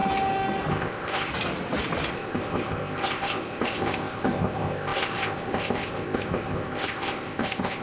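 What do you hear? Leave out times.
Bangladesh Railway commuter train passing.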